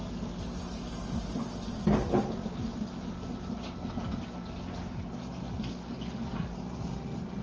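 Kitchen faucet running into the sink while hands are rinsed under it, with a sharp knock about one and a half seconds in.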